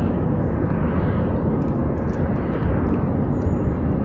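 Steady outdoor wind noise buffeting the microphone: an even rushing with no pitch, heavy in the low and middle range, with a few faint clicks.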